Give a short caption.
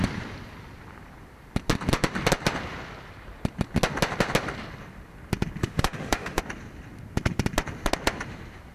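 Display fireworks firing and bursting.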